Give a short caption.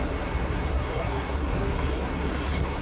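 Hong Kong electric tram running along its street track: a steady low rumble of wheels on rail, with a few sharp clicks or rattles.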